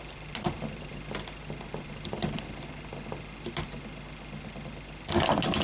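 Plastic number wheels of a cheap Rolson combination cable bike lock clicking now and then as they are turned one by one under a pulling force, the way the lock is decoded by feel. Near the end comes a quick run of louder clicks and rattles as the lock comes apart.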